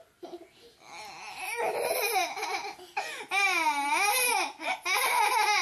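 Small children laughing, high-pitched and wavering, starting after about a second of near quiet and loudest in the second half.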